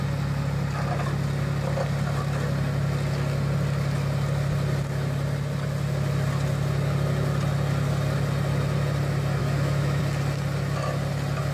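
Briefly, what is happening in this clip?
Vineyard tractor's engine running steadily under load while it drives a hydraulic KMS Rinklin tunnel leaf trimmer along the vine row, with a constant low hum.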